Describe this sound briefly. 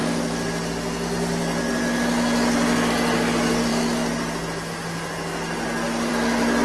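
Hoover Junior Exclusive U1206 upright vacuum cleaner running on carpet.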